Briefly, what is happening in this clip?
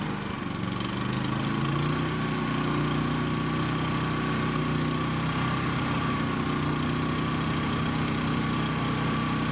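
Champion 3100-watt inverter generator's small four-stroke engine surging at idle.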